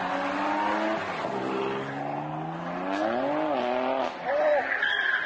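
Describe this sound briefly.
A BMW M4 coupe's engine revving up in two rising surges.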